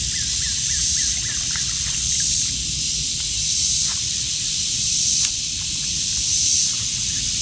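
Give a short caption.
Steady, shimmering drone of insects.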